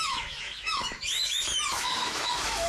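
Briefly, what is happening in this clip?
A crowd of birds calling together: a swooping whistled call repeated over and over, over a dense chatter of high chirps and peeps.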